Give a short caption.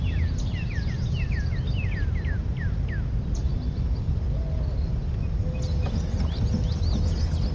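Songbirds singing in repeated runs of quick downslurred whistled notes, over a low steady rumble.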